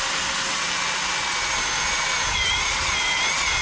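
HOTO 12V brushless drill boring through a slotted metal angle with a metal drill bit: a steady grinding hiss of the bit cutting metal, with a wavering high squeal joining about two and a half seconds in.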